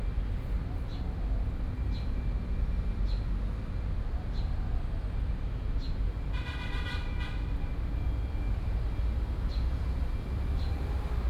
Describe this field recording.
Bird calls, Traffic noise, Very hot weather